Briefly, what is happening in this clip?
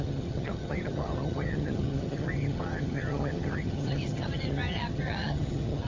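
Engine and pusher propeller of a weight-shift microlight trike running steadily in flight.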